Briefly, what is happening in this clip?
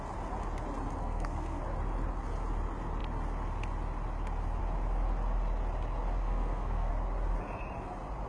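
Trucks and other traffic moving along a flooded, muddy street: steady engine and road noise.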